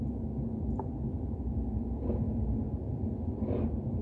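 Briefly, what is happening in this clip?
Steady low rumble inside a car's cabin, with a few faint clicks.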